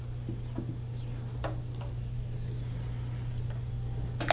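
A few faint clicks, then a quick cluster of crackling clicks near the end, from the protective plastic film being peeled off a tempered-glass screen protector and handled, over a steady low hum.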